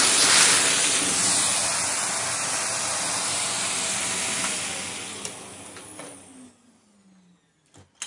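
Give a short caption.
Vacuum cleaner running on carpet, a steady loud suction hiss over a motor hum.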